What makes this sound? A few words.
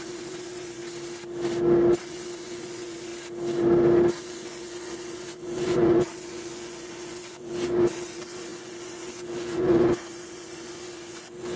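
plasma cutter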